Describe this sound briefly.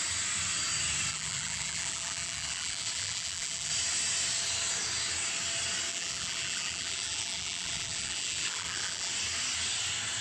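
Deerma DX700 vacuum cleaner running steadily as its floor nozzle is pushed over a tiled floor: a constant rushing hiss of air with a faint steady hum.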